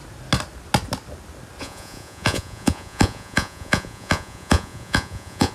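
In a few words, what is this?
tapping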